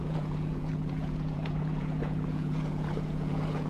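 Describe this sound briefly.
A steady low engine hum over a haze of wind and water.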